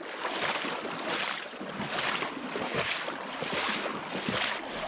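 Legs wading through a shallow, stony brook, the water splashing and swishing in surges roughly once a second with each stride.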